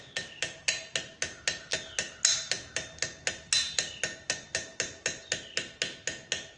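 Small hammer tapping the very end of an annealed .50 BMG brass cartridge case at an angle on the anvil horn, turning in the funnel's mouth to stiffen it. The light, even taps come about four a second, each with a faint ring.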